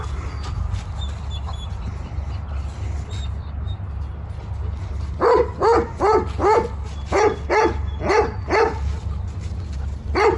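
A dog barking in short, quick bursts: eight sharp barks about two a second past the middle, then three more near the end.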